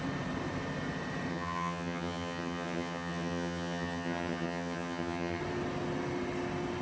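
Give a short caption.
JR 115 series electric train standing at the platform with its onboard equipment running: a steady machine hum with several held tones over a constant noise.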